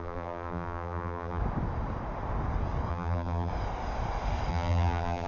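Art-Tech P-51 Mustang RC foam warbird flying overhead: a faint whine from its electric motor and propeller, growing a little louder near the end, over wind rumble on the microphone.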